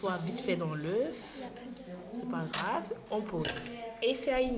Rue de Wattwiller, Strasbourg, France - kitchen lessons at primary school Ampère
Kitchen lesson in primary school Ampère.
6 April 2018